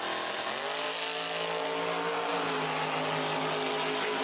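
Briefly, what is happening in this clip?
1957 Chevy Tri-Five drag car's engine at wide-open throttle as it launches off the line and runs down the drag strip.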